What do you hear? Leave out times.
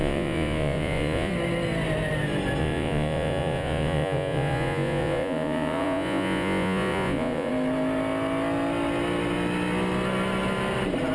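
Pagani Zonda R's 6.0-litre V12 at full throttle, heard from inside the cockpit, revving hard through the gears.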